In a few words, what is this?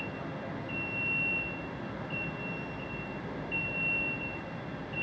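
forklift beeper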